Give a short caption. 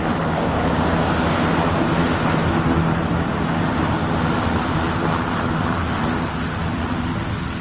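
Antonov An-26's twin Ivchenko turboprop engines running with a steady droning hum.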